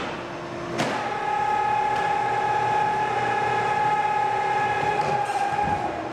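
Automated car-parking robot's electric drive whining steadily for about five seconds as it moves the car on its wheel clamps, with clunks of its mechanism before the whine starts and again near the end.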